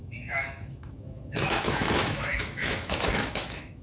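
Paper and plastic grocery bags rustling and crinkling as groceries are handled, a dense run of crackles starting about one and a half seconds in. A brief soft vocal sound comes just before.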